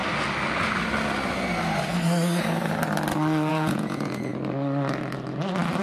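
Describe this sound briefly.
Rally car engines at racing speed: the revs drop as a car brakes and comes off the throttle.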